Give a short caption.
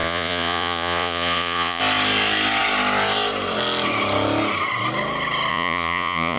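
Pickup truck engine held at high revs during a burnout, its pitch wavering and dipping as the throttle is worked, over the hiss and squeal of spinning rear tyres.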